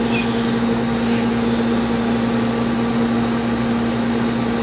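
Steady low electrical hum with a light hiss from the Palomar Elite 500 base amplifier's built-in regulated power supply, switched on and idling with no load.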